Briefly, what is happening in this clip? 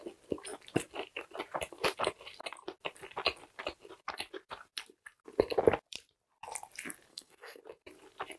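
Biting and chewing a fried chicken burger: crisp crunching of the breaded fillet in bouts with short pauses.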